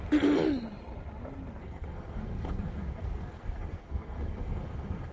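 Wind rumbling on a phone microphone held at the window of a car creeping along a dirt road, a steady low rumble throughout. A short, loud voice-like burst comes about half a second in.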